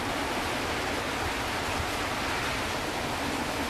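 Steady rain falling all around, an even, constant hiss with no separate drops standing out.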